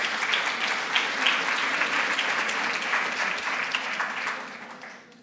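A large seated audience applauding, with many claps merging into a steady, dense clapping that fades away over the last second or so.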